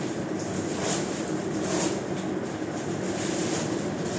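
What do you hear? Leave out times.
Saree cloth rustling as it is handled and unfolded, with a few brief louder rustles, over the steady hum of a ceiling fan.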